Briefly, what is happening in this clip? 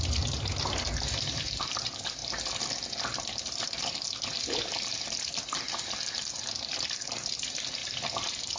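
Chicken simmering in tomato sauce in a pan.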